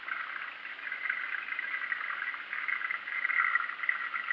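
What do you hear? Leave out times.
Aquarium water bubbling steadily, a faint continuous crackling fizz with no break.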